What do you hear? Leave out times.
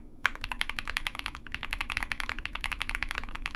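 Continuous fast typing on an OwLab Mr Suit custom mechanical keyboard with lubed Zaku switches, GMK keycaps and a POM plate, all its foam installed. Dense key presses with only a couple of brief breaks.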